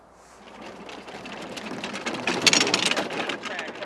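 Bobsled running down an ice track: the runners scrape and rattle on the ice, a clattering noise that builds from nothing to its loudest just before three seconds in, then eases.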